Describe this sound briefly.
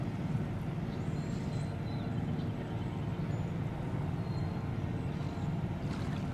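Steady low rumble of a distant engine.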